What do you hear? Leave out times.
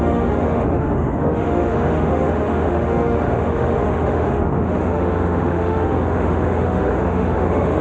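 Paramotor engine and propeller running steadily in flight, its pitch drifting slightly up and down.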